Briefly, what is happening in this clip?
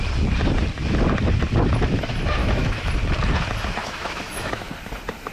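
Santa Cruz Megatower full-suspension mountain bike ridden fast over a dirt singletrack: a constant rumble of tyres on dirt with the bike rattling and clicking over roots and bumps, and wind buffeting the microphone.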